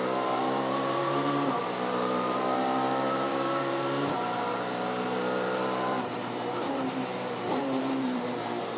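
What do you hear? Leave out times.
BMW 320si touring car's four-cylinder racing engine at speed on a wet track.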